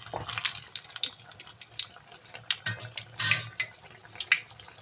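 Gram-flour-battered raw plantain fritters (bajji) deep-frying in hot oil: steady sizzling with scattered small pops, and a louder burst about three and a half seconds in.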